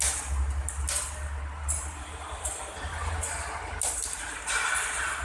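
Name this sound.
cable handling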